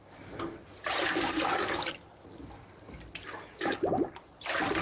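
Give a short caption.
A crucible being dunked into a metal bucket of runny calcium carbonate slurry and lifted out again.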